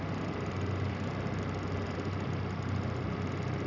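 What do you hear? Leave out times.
Yamaha 8 hp kicker outboard running steadily at low speed, a constant low hum with the wash of water and wind around the boat.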